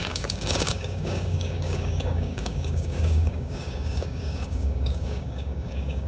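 Bites into a chocolate-coated caramel biscuit: two crisp crunches about a second apart near the start, then chewing close to the microphone.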